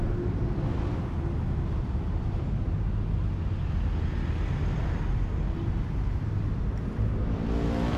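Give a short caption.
Steady rumble of road traffic.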